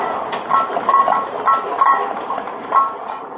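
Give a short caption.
Household objects rattling and clinking in a strong earthquake.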